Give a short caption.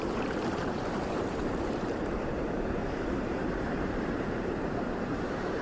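Sea waves sloshing and washing close to the microphone at water level.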